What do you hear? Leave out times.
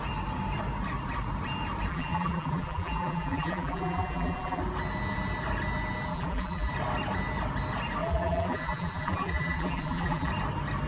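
Open-frame FDM 3D printer running a print: its stepper motors whine in steady tones that jump from pitch to pitch as the print head and bed move.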